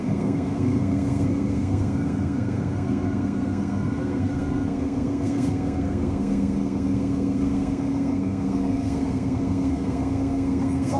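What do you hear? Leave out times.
Inside a moving Siemens Avenio low-floor electric tram.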